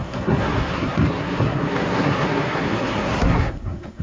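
Plastic hull of a Sun Dolphin American 12 jon boat scraping as it is slid into a pickup truck bed, with a few knocks and one heavy thump about three and a half seconds in.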